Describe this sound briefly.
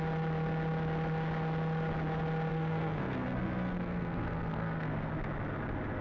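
Honda Gyro Canopy scooter's small engine through a Moto Repair Galuzu II aftermarket exhaust, heard on board, holding a steady drone at cruising speed.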